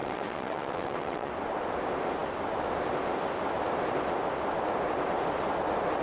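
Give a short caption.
Ocean surf: a steady wash of breaking waves that grows slowly louder.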